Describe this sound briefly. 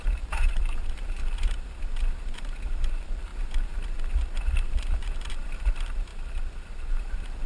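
Muffled low rumble and knocking from a body-mounted action camera moving along a rocky gravel trail, with irregular crunches and clicks from travel over the loose stones.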